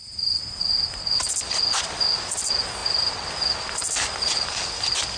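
Crickets chirping in a steady, high, pulsing trill, with several short sharp clicks or snaps scattered through it.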